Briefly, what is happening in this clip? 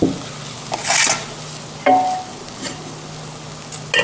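Wooden spatula stirring dry ground spices and curry leaves frying in a stainless steel pot, a soft scraping sizzle with several sharp knocks of the spatula against the pot. The spice mix is frying with too little oil. A steady low hum runs underneath.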